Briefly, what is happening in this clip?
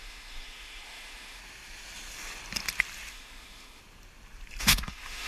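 Sea surf washing and water sloshing around a camera held at the waterline, with a steady low rumble of water and wind buffeting the microphone.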